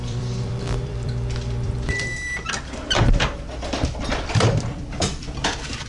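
Microwave oven running with a steady hum, which stops with a short high beep a little under halfway through. Then the door is opened with a loud clunk, and knocks and clatter follow as the plate is taken out.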